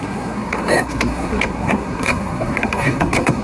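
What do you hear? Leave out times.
The 1994 Plymouth Colt's 1.8-litre four-cylinder engine idling steadily, heard from inside the cabin. Many short clicks and rattles from seatbelt buckles and webbing being handled run over it.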